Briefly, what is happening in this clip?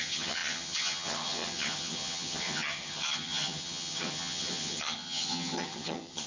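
Yorkshire terrier puppy playing with a rubber dumbbell toy and a ball on a hard terrazzo floor: scattered clicks, knocks and clatter as the toys and the puppy's feet hit the floor.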